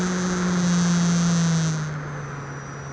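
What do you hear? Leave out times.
Radio-controlled Air Tractor model plane's motor and propeller in flight, heard from its onboard camera.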